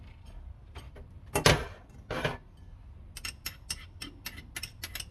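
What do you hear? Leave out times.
Metal spoon clinking and tapping against a ceramic bowl while stirring corned beef and chopped spring onions.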